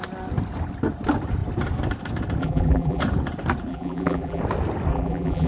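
Wind buffeting the microphone aboard a small open fishing boat, a steady low rumble, with irregular knocks and clicks scattered throughout.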